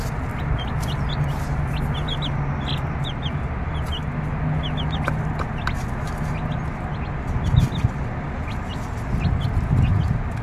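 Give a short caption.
Mother hen clucking while her six-day-old chicks peep in short, high chirps scattered throughout.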